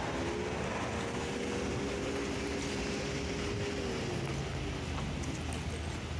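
Traffic noise with a passing motor vehicle's engine hum. The hum rises in pitch about a second in, holds, then falls away after about five seconds as the vehicle goes by, with a few faint ticks over the top.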